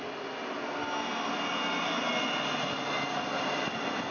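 Alstom Citadis 302 tram passing close by, with a high electric whine over steel-wheel rolling noise. It grows louder to a peak about halfway through as the cars go past, then eases a little.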